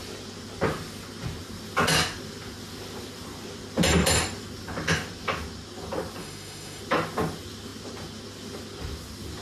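Kitchen items clattering as they are picked up and set down on a countertop and gas hob during cleaning: a string of separate knocks and clinks, the loudest a cluster about four seconds in.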